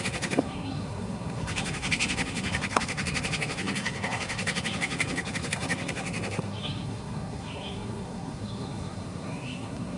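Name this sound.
hand drill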